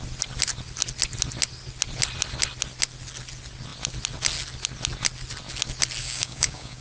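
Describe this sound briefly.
Computer mouse buttons clicking.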